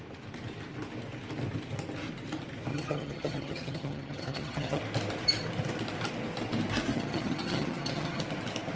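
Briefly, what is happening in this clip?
H0-scale model freight train running along the layout track: small wheels clicking over rail joints under a steady running rumble that grows louder as the long string of wagons rolls by.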